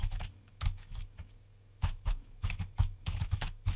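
Typing on a computer keyboard: runs of quick keystrokes with a short pause about one and a half seconds in.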